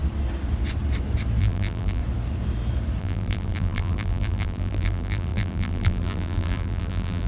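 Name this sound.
paintbrush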